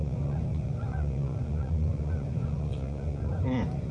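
A flock of geese honking in the distance, many short overlapping calls, over a steady low hum. A louder, short falling sound comes near the end.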